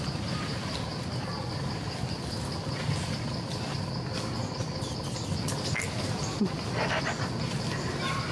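Insects droning steadily at a high pitch in forest undergrowth. Two short, sharp sounds cut in about five and a half and six and a half seconds in, the second a quick falling one.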